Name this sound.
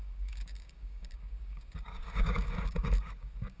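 wind noise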